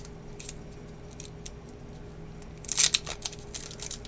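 Paper trading card pack wrapper being peeled and torn open by hand: scattered small rustles and crisp snips, then a louder crinkling rip about three seconds in.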